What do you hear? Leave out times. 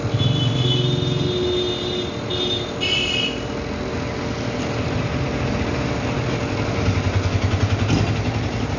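Road traffic with vehicle engines running, a steady low rumble.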